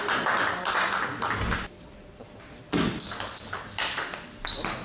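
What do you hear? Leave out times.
Table tennis rally.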